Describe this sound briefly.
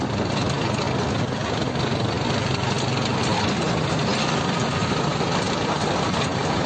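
Motorcycle engine running steadily as it rides along a road, a continuous low drone with road and wind noise.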